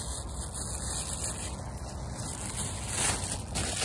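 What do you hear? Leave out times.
Footsteps rustling through grass and dry fallen leaves, with rubbing and handling noise on the hand-held phone as it moves.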